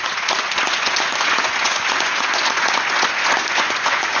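Audience applauding at the close of a speech: dense, steady clapping from many hands.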